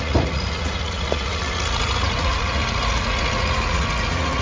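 Heavy construction machine's diesel engine running steadily at low revs, with two short knocks, one about half a second in and another just over a second in.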